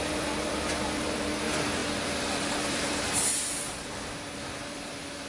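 Heavy rock-laden trucks running with a steady engine drone. About three seconds in there is a short hiss, and after it the sound drops a little.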